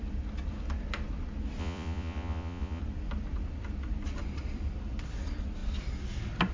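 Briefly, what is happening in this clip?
Steady low background hum, with a few light knocks and taps, about five in all, as hands press and shift a hinged door panel against a model airplane's fuselage while its glue sets.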